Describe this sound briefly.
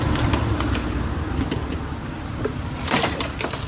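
Cardboard packaging and a canvas print being handled: scattered knocks and clicks as the print is worked out of its shipping box.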